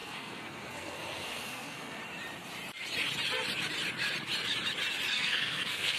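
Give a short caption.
A large flock of gulls calling over water.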